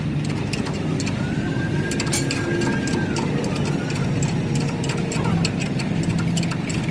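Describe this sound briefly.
Ratchet wrench clicking over and over as a nut is run down on a truck leaf spring clamp bolt, over a steady low engine hum in the background.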